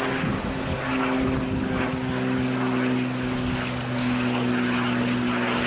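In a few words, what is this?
engine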